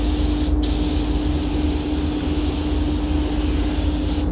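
Air-fed paint spray gun hissing steadily as paint is sprayed onto a car's lower bodywork, cutting out for a moment three times as the trigger is let go. A steady low hum runs underneath.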